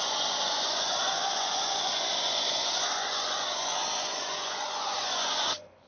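Foam cannon on a Kranzle pressure washer spraying thick foam onto a car wheel: a loud, steady hiss of spray that stops suddenly near the end.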